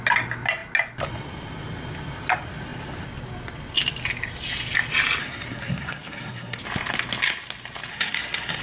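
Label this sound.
kitchen utensils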